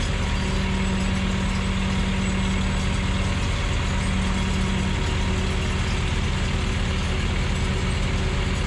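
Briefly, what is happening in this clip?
Diesel engines of ACE 12XW hydraulic cranes running in a steady, deep drone as they pull a loaded truck out of mud.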